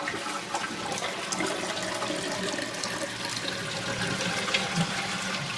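Water running steadily into a 1989 URC Atlas toilet tank after a flush, a continuous rush as the tank refills.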